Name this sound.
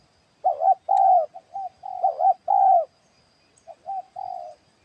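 dove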